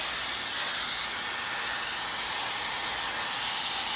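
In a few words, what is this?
hair dryer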